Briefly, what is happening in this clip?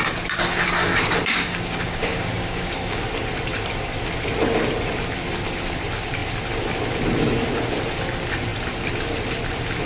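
Thick ground-onion masala paste simmering and bubbling steadily in a steel kadai on a low gas flame, cooking down to the point where the oil separates.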